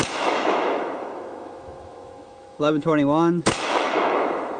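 Two shots from a Beretta 84 Cheetah .380 ACP pistol, about three and a half seconds apart. Each sharp report rings on and fades over a couple of seconds.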